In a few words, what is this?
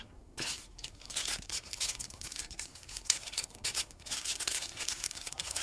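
plastic packaging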